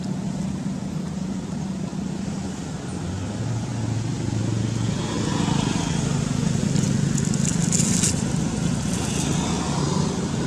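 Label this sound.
engine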